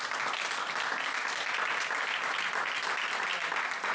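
Congregation applauding: many hands clapping at once.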